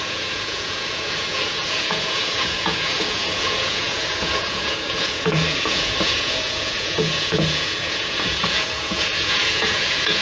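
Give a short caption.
Meat, onion and spices browning in oil in a stainless-steel pressure-cooker pot, with a steady sizzle. A spoon stirs them, scraping and knocking sharply against the pot again and again.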